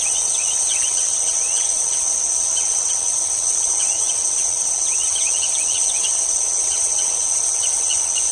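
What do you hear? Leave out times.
Steady high-pitched chorus of insects.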